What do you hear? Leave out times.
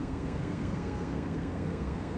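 Excavator's diesel engine and hydraulics running steadily, heard from inside the operator's cab: a continuous low rumble with a thin, steady high whine above it.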